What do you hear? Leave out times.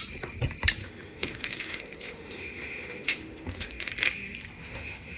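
Close-up chewing of a crunchy hard taco shell, with many sharp crackling crunches scattered throughout.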